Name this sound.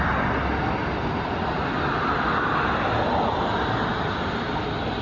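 train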